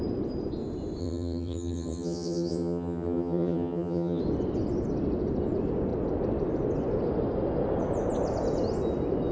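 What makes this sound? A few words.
wind and birds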